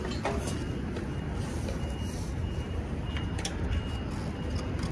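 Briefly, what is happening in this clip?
Straps and a cardboard box being handled as the box is fastened tight to a bicycle's rear rack: scattered clicks and rustles over a steady low outdoor rumble.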